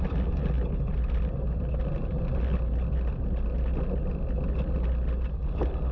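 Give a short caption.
A cyclocross bike being ridden hard over rough ground: wind rushing and buffeting on the microphone, with tyre noise and frequent sharp rattles and knocks from bumps.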